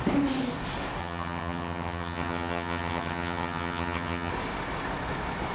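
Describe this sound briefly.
Peterbilt 357 semi truck's diesel engine running as it slowly hauls a loaded lowboy trailer.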